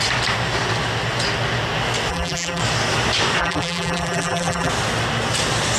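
Paint roller working primer over a rough concrete floor and being dipped into a paint tray, with a few light clicks and knocks, the sharpest about three and a half seconds in, over a steady low hum.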